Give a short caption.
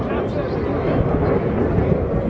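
Jet engine roar of USAF Thunderbirds F-16 fighters flying overhead and away.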